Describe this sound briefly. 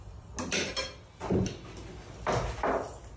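Objects being handled on a tabletop: a series of knocks and clinks.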